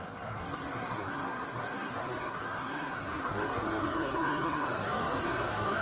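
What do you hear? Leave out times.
Sur-Ron electric dirt bike under way on wet pavement: the electric motor's whine rises and falls in pitch with speed over a steady hiss of tyres and wind.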